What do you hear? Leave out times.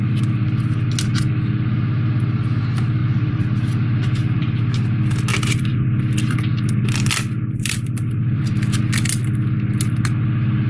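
3D puzzle pieces being popped out of a die-cut card sheet by hand, giving irregular sharp clicks and snaps. A steady low hum runs underneath.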